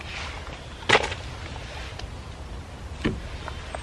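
Two sharp clicks from hands working camping gear, the first and louder about a second in and the second about two seconds later, with a few fainter ticks between, over a steady low background rumble.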